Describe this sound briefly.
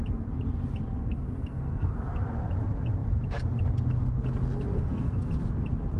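Steady road and engine rumble inside a moving car's cabin.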